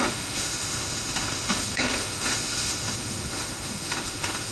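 Beef and diced nopales sizzling in a frying pan while a wooden spoon stirs them, with a single sharp knock about two seconds in.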